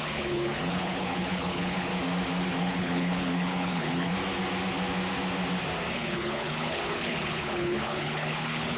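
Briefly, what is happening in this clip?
Mercedes 1.6-litre turbocharged V6 hybrid Formula One power unit of a 2014 McLaren running loudly during a garage warm-up. It is held at a few steady engine speeds, stepping up and back down several times.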